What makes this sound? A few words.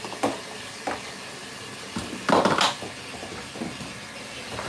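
water tap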